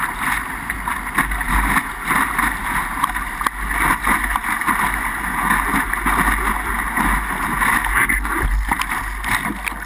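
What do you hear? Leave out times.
Water rushing and splashing along a rescue paddleboard as it is hand-paddled and carried through breaking surf, with wind buffeting the microphone, all muffled through an action camera's waterproof housing at the board's nose.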